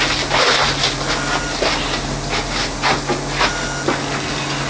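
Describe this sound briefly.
A person moving about at a workbench: a few short rustling, scuffing sounds of steps and things being handled.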